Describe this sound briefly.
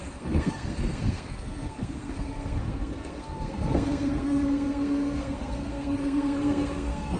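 Truck-mounted concrete boom pump running.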